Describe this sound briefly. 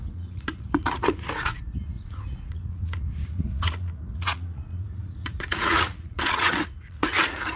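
Small steel trowel scraping and pressing wet quick-setting cement into a patch at the base of a concrete step: a run of short, irregular scrapes over a low steady hum.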